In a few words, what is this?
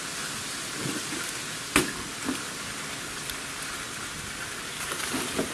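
ball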